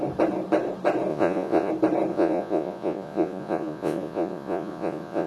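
Fetal heartbeat heard through a Doppler ultrasound machine: very fast, even pulses, nearly three a second, a heart rate in the 160s that the doctor calls normal.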